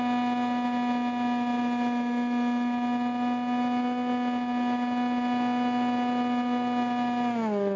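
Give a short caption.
RC airplane's motor and propeller heard from the onboard camera, a steady high hum.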